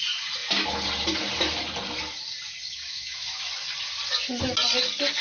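A spatula stirring and scraping oily, masala-coated hilsa fish pieces around a kadai, in uneven wet strokes that come back stronger about half a second in and again near the end.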